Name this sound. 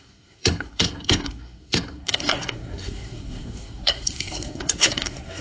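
mallet and wrench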